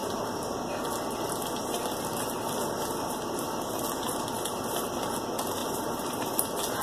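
Teal glitter slime being squeezed and kneaded in bare hands, a steady faint crackling.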